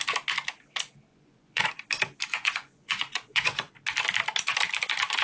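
Typing on a computer keyboard: quick key clicks in short bursts with brief pauses, then a longer steady run of keystrokes from about three and a half seconds in.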